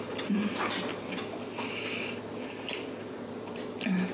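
Close-miked chewing of crispy waffle-cut fries: scattered crunches and wet mouth clicks, irregular and spaced apart.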